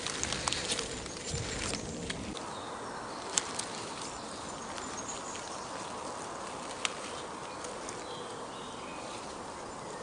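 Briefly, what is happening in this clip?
Wild garlic leaves being picked by hand among woodland plants: faint scattered snaps and clicks over a quiet background.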